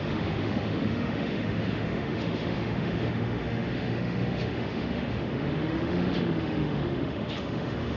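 Steady outdoor noise with a low engine hum that rises slightly in pitch near the end, and a few short, high chirps.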